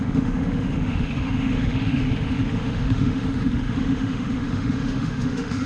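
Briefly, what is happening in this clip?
Miniature backyard railroad train running along its track: a steady low rumble of wheels on rail, with a constant mechanical hum from the locomotive.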